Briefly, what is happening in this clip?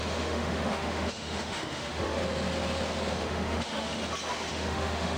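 1989 Finn-Power TP 3015 CNC turret punch and its AS 600 automatic loader running.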